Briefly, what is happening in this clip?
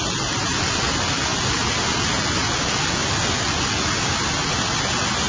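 Waterfall pouring down over rocks: a steady, unbroken rush of water.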